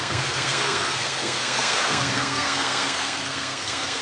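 Steady rushing of flowing water in a polar bear enclosure's pool, with a faint murmur of voices beneath it.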